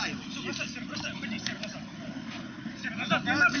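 Players' voices calling out on the pitch, faint and scattered at first, with several voices overlapping near the end, over a steady low background rumble.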